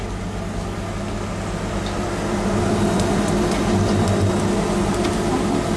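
Potato and parsnip latkes frying in butter and oil in a coated pan: a steady sizzle that grows a little louder about one and a half seconds in, over a low steady hum, with a few light clicks of metal tongs.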